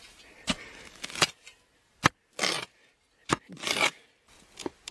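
Metal spade digging into turf and soil: a series of sharp knocks and gritty scrapes as the blade cuts in, spaced about a second apart.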